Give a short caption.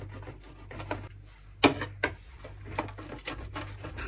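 Peeled hard-boiled egg being grated on a stainless steel box grater, a quick run of short scraping strokes.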